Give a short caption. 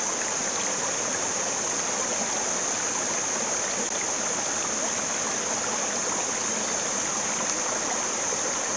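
Steady rush and trickle of a shallow rocky forest stream, with a constant high-pitched whine over it.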